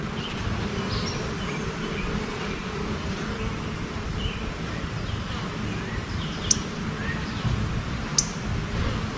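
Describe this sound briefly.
Honeybees buzzing around a wooden hive entrance, a steady low hum, with short bird chirps scattered through. Two sharp clicks.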